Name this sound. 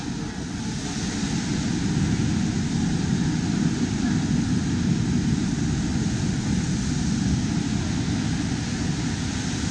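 ambient noise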